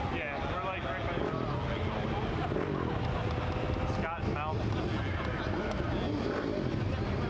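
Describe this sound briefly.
Fourth-generation Chevrolet Camaro's engine revving hard through a burnout, its pitch rising and falling repeatedly.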